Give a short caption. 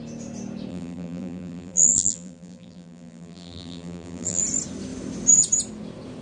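Blue-crowned hanging parrot (serindit) calling.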